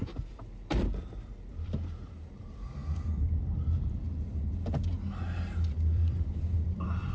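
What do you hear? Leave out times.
Car engine and tyres rumbling, heard from inside the cabin as the vehicle pulls away and turns through snow.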